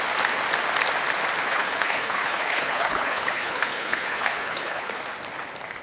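Audience applauding: many people clapping steadily, dying away near the end.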